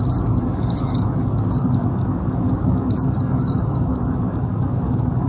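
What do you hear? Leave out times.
Car cabin noise while driving: a steady low rumble of engine and tyres, with faint irregular crackling ticks throughout.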